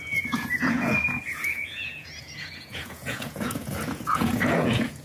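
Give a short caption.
Galgos (Spanish greyhounds) playing, with one short, rough dog vocalisation.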